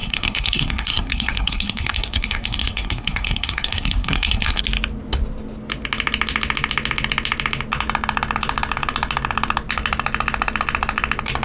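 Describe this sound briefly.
Continuous fast typing on a plateless, undampened custom 60% mechanical keyboard, a Mekanisk Klippe T with JWK Lilac linear switches and PBT keycaps, giving a clacky key sound.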